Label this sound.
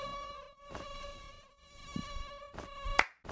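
mosquito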